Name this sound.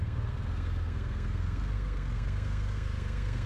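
motorcycle engine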